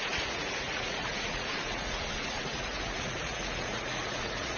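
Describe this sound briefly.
Steady rush of a fast-flowing river, an even unbroken hiss of running water.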